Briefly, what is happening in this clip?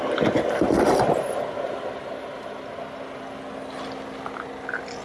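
Jeep Wranglers driving slowly off-road over soft sand, engines running at low speed.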